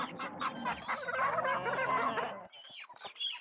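A mixed flock of chickens and helmeted guineafowl clucking and calling, many calls overlapping for about three seconds, then thinning to a few sharp calls that fall in pitch.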